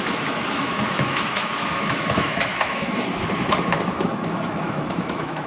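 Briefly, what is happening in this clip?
Model railway multiple-unit train running along the track: a steady rolling rumble with irregular sharp clicks of the wheels over rail joints and a faint steady motor whine.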